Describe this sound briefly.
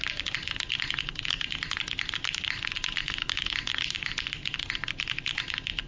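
Typing on a foamless mechanical keyboard with Cherry MX Black linear switches (lubed Sprit springs, Deskey films) and GMK Hanok keycaps.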